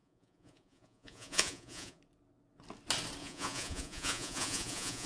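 Clear plastic packaging crinkling as a plastic-sleeved phone case is lifted out of its box and handled. A couple of light clicks come about one and a half seconds in, and steady crinkling starts a little past halfway.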